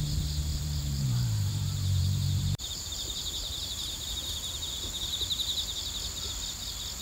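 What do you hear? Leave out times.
Insects trilling in fast, steady, high-pitched pulses.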